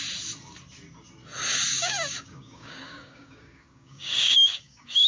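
A person blowing a finger whistle in short breathy puffs of air; the first few are mostly hiss, and the last two, the loudest, catch a shrill whistle tone, the final one arching up and back down.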